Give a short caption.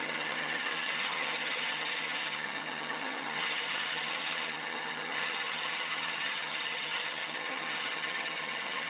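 A 1-3/8 inch Forstner bit boring into a spinning cherry blank on a wood lathe: a steady, grinding cut.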